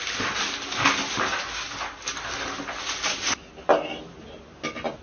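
Dry straw and a broom rustling and scraping across a floor in uneven strokes, then a short whining cry about three and a half seconds in.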